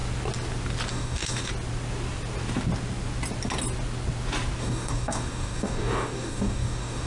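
Scattered light metallic clicks and taps from an American KC-40 padlock and a small screwdriver being handled while the lock is taken apart, over a faint steady low hum.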